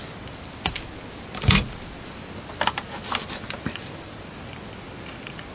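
Sharp clicks and snaps from hand tools working the bared wires of a microphone cable: side cutters snipping at the conductors and being handled. A single snap about two seconds in is the loudest, followed by a quick run of lighter clicks.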